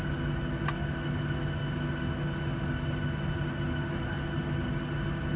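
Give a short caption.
Boeing 737-700's CFM56-7B jet engines at idle thrust during taxi, heard from inside the cabin over the wing: a steady hum and rumble with several steady whining tones above it.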